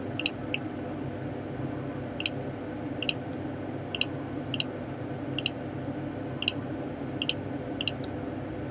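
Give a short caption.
Computer mouse button clicking repeatedly, about thirty short, sharp clicks at an uneven pace, some in quick pairs, over a faint steady hum.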